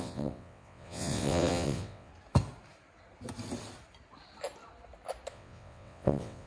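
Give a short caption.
Tableware being set out and moved about on a cloth-covered table: several sharp clinks and knocks of plates and glassware set down, with rustling and sliding scrapes in between.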